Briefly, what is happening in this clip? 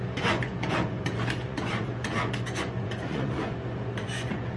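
Metal spatulas scraping, chopping and smearing ice cream mixed with crushed Pringles across a frozen stainless steel cold plate: irregular scrapes with sharp metal clicks, over a steady low hum.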